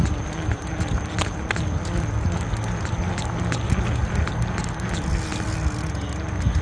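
Low rumble with scattered rattling clicks: riding and handling noise from a phone camera carried on a moving bicycle, with a faint wavering hum underneath.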